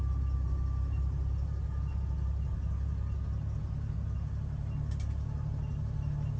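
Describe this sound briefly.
1975 DJ5-D Postal Jeep's engine and drivetrain running on the move, heard from inside the cab as a steady low drone.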